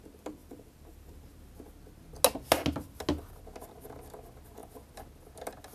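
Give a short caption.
Small clicks and taps of a screwdriver and metal presser-foot parts being handled on a sewing machine.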